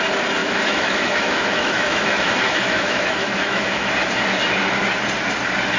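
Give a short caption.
Heritage subway train with wooden BU gate cars running through on the rails and moving away: a loud, steady rolling noise of steel wheels on track.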